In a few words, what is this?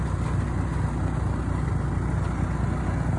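snowblower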